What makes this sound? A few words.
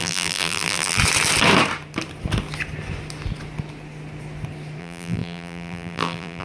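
plastic packaging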